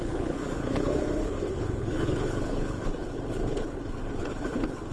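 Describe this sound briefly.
KTM Duke 250's single-cylinder engine running as the motorcycle rides a rough dirt track, its revs rising and falling a little. A few light knocks come through.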